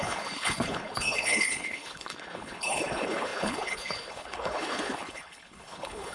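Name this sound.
water splashing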